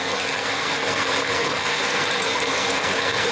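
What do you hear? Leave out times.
Mutton frying in hot mustard oil in a pressure cooker: a steady sizzling hiss with faint crackles.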